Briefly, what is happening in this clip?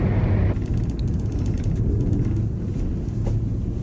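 Low, steady rumble inside a moving cable car cabin.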